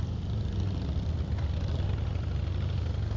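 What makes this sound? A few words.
motorcycle engine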